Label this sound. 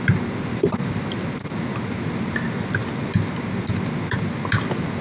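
computer keyboard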